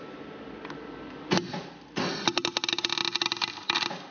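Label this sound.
MIG welder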